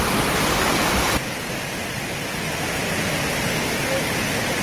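Rushing water, a steady hiss with no distinct tones. It drops abruptly to a quieter level about one and a half seconds in, and again near the end.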